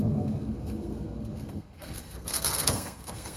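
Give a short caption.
Double-walled polycarbonate greenhouse roof panel being worked loose and pulled out of its frame: a low rubbing rumble.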